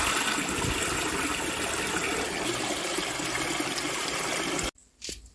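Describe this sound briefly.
Water pouring from a pipe into a pool as onions are rinsed under the stream.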